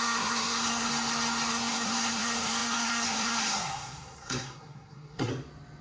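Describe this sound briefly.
Handheld heat gun running steadily, its fan motor humming and blowing hot air to shrink and conform vinyl wrap over a curved trim piece.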